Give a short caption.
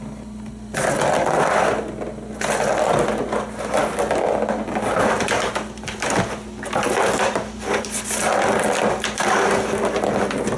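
Turbo Scratcher cat toy: its plastic ball rattles as it rolls around the plastic track, batted along by a cat's paw.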